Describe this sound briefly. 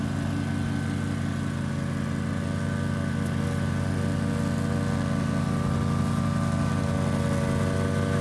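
Engine of a Stella X-Rot remote-controlled tracked slope mower running steadily at constant speed as the machine crawls across the grass.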